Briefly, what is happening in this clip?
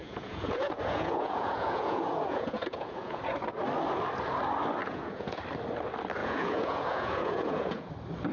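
Skateboard wheels rolling on the concrete of a skate bowl, the rolling noise swelling and fading in waves as the rider carves up and down the walls, with a few sharp clacks of the board.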